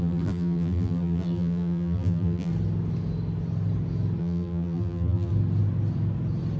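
Acura Integra's four-cylinder engine idling steadily just after a cold start, its exhaust running through a cat-delete test pipe. A single sharp click comes shortly before the end.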